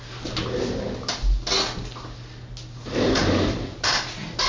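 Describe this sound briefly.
Scattered knocks, clicks and rustling from someone moving about at a desk and handling things close to the microphone, over a steady low hum.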